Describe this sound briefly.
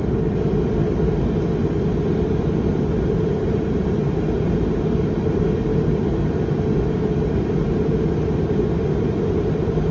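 Steady low rumble of an Airbus A320 in cruise flight, heard from inside the passenger cabin: engine and airflow noise at an even level with no change.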